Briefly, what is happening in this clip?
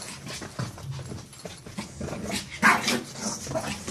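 A Shih Tzu puppy play-growling and giving short barks as it attacks a stuffed toy dog, in irregular bursts with a few sharp, loud peaks.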